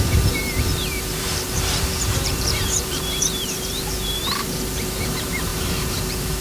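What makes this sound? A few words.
bird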